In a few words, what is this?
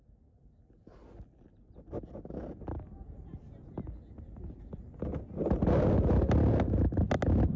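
wind noise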